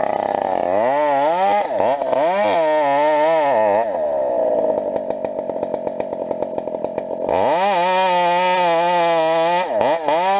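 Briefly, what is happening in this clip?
Husqvarna 372 two-stroke chainsaw cutting, its engine revving up and dropping back again and again.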